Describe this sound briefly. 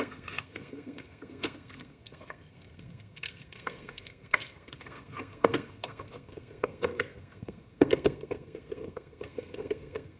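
Small scattered clicks, taps and scrapes of a screwdriver working the terminal screw of a plastic bulb holder while a wire is fitted into the terminal.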